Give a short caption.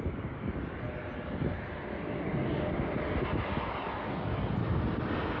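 Jet airliner's engines growing steadily louder as the plane draws near.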